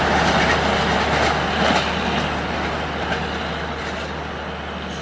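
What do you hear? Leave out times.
Express train's passenger coaches passing at high speed.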